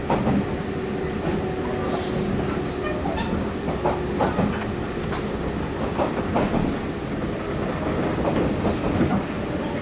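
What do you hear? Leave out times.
JNR 189 series electric train running, heard from inside the passenger cabin: a steady rumble with the wheels clacking irregularly over rail joints.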